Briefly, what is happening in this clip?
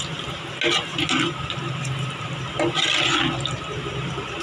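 Boiled kidney beans slopping into gravy in a steel pressure cooker.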